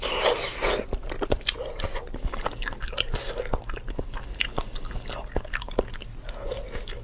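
Close-miked mouth sounds of biting and chewing half-incubated egg (huozhuzi), with many small wet clicks and crackles throughout.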